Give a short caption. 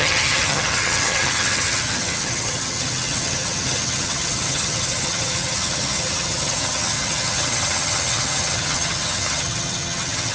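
1966 Oldsmobile Cutlass's 330 cubic-inch V8 idling steadily through a 3-inch exhaust with Flowmaster mufflers.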